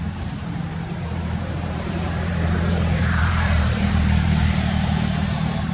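A motor engine hums steadily in the background, swelling louder in the middle and easing off toward the end.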